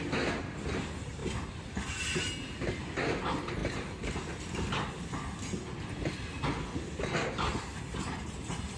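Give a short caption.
A freight train of covered hopper wagons rolling past, its wheels clacking over rail joints in irregular loud knocks, with a few thin high squeals.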